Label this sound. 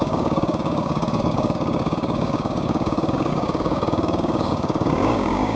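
dirt bike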